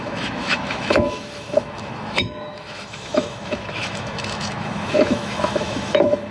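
Brake parts being handled and fitted by hand: a scatter of sharp metal clicks and clinks, some ringing briefly, the sharpest about two and a half seconds in.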